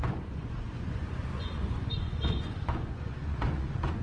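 Busy street ambience with a steady traffic rumble and repeated sharp clatters, with two short high beeps, like a vehicle horn toot, near the middle.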